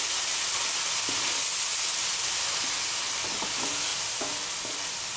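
Onion and spice masala sizzling in hot oil in a stainless steel pan as a wooden spatula stirs it, with a few faint scrapes and taps of the spatula against the pan.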